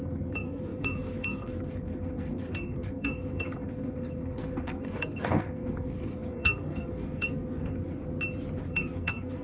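A cat eating from a ceramic dish, the dish clinking about a dozen times at irregular intervals with a short ringing note each time, the loudest clink about six seconds in. A faint steady hum runs underneath.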